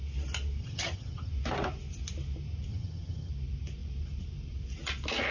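Pen writing on a paper planner page: a few faint scratches and light taps spread through, one a little stronger about one and a half seconds in, with a brief louder hiss near the end.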